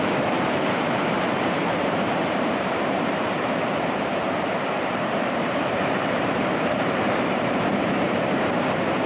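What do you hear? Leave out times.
Ocean surf breaking and washing up the beach: a continuous rushing noise that swells and eases slightly as the waves come in.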